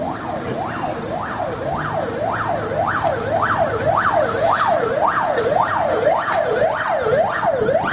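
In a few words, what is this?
siren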